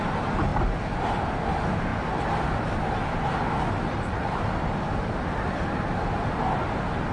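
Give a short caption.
Steady road noise inside a moving car's cabin: tyres on the road and the engine at cruising speed, with the wash of traffic around it.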